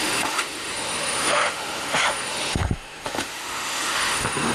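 Vacuum cleaner running with a steady hiss that swells and fades as it is moved about. A few knocks come through it, with a heavy thump a little before three seconds in, and the noise briefly drops right after.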